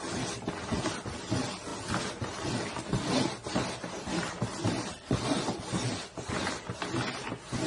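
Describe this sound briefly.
Red paper cups being shuffled on a cardboard game board.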